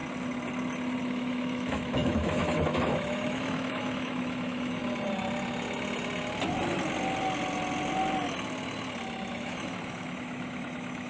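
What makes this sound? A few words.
backhoe engine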